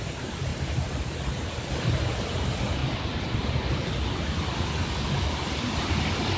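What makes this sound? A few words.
waterfall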